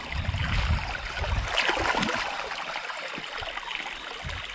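Shallow creek water flowing and trickling, with a brief louder burst of noise about two seconds in.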